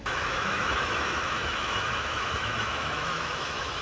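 Steady rushing noise of fast-flowing water, starting abruptly about a quarter second in and holding level throughout.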